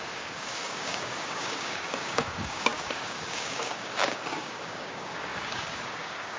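Steady outdoor wind and water noise, with a few short sharp clicks and knocks about two and a half and four seconds in.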